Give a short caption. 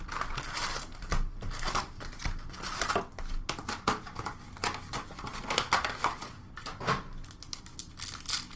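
An Upper Deck SP Authentic hockey card pack being torn open and its wrapper crinkled, with the cards handled.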